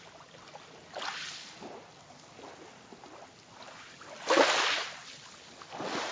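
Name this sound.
ocean waves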